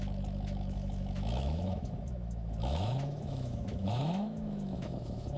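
2010 Chevrolet Corvette C6 Grand Sport's 6.2-litre LS3 V8, heard at the exhaust, idling steadily. About a second in it is revved four times in quick succession, each rev rising and dropping back toward idle.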